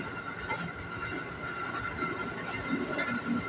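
Running noise of an ex-JR 205-series electric commuter train in motion, heard from inside the car: a steady rumble under a constant high whine, with a few sharp knocks about half a second in and near the end.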